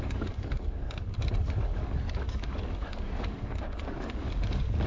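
Wind rumbling on the action-camera microphone while a mountain bike rolls over sandstone slickrock, with many small clicks and rattles from the tyres and the bike.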